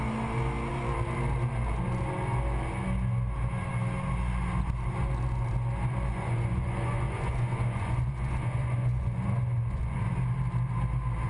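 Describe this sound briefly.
Stage 2 tuned Suzuki Swift Sport's 1.6-litre four-cylinder engine, heard from inside the cabin, driven hard on track: the revs climb and drop again and again through gear changes and corners, over steady road and wind noise.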